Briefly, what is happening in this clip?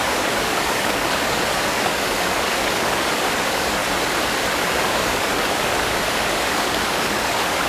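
Steady rain, heard as an even hiss that does not change.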